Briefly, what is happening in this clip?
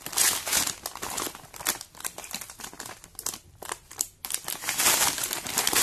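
Plastic food packet of lascha semai crinkling as it is handled and turned over in the hands, in irregular bursts.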